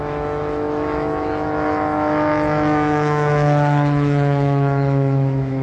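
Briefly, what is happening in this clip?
Propeller aircraft flying past.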